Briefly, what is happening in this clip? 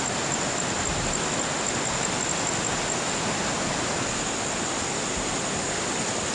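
Steady rush of flowing water, such as a terrace irrigation stream or small waterfall.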